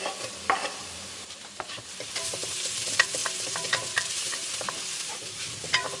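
Wooden spoon stirring sliced onions and garlic frying in oil in a black pan: a faint sizzle under many short clicks and knocks of the spoon against the pan.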